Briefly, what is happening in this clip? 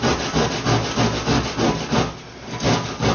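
Carrot being grated on the coarse side of a metal box grater on a wooden board.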